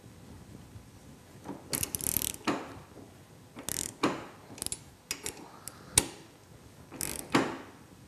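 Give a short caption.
Hand ratchet wrench clicking in short, irregular bursts as the bolts of a snowmobile's handlebar riser mount are tightened.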